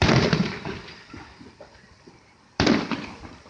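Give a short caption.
Aerial firework shells bursting: four sharp booms.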